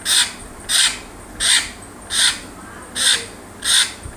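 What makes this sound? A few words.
myna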